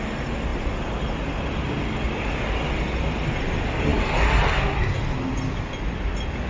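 Road traffic rumbling steadily, with one vehicle passing close by, its noise swelling and fading about three and a half to four and a half seconds in.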